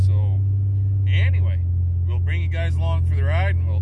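Pickup truck's engine running, a steady low drone heard inside the cab, under a man talking.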